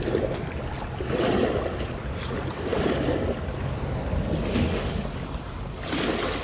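Wind rumbling on the microphone, with small lake waves washing and lapping against shoreline rocks in irregular swells.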